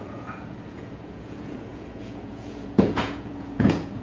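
Plastic storage boxes knocking onto a tile floor: a quiet stretch, then two sharp clacks, about three seconds in and again a second later.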